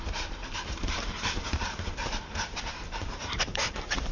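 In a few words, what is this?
dog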